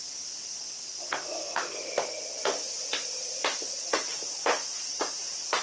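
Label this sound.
glass tapping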